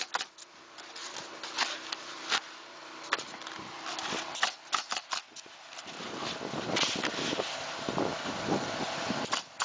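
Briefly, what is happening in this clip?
Pneumatic coil roofing nailers firing into asphalt shingles in quick runs of sharp shots, over a steady mechanical hum.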